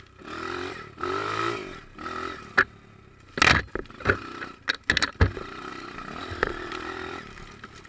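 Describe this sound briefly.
Dirt bike engine revving up and down in repeated swells as it is ridden over a rough sandy trail. Frequent sharp knocks and rattles come from the bike jolting over the uneven ground.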